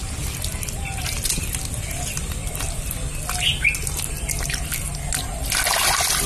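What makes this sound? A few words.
mud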